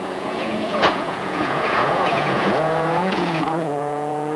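Rally car engine running hard on a gravel stage, with a sharp crack about a second in; the engine note drops briefly, then holds steady as the car slides through the corner, its tyres scrabbling on gravel.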